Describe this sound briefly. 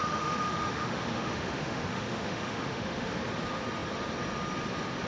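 Red ÖBB electric locomotive moving slowly through the station.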